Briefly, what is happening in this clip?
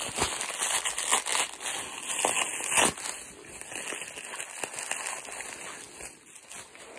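Plastic bubble wrap being crumpled and pulled off a package by hand: continuous irregular crinkling and rustling.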